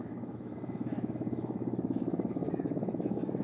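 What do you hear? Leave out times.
Helicopter passing low overhead.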